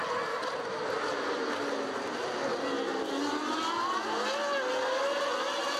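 A pack of 2012 Formula 1 cars with 2.4-litre V8 engines, several engines sounding at once. Their pitches fall as the cars brake and downshift into Turn 1, a tight corner, then rise again about halfway through as they accelerate out.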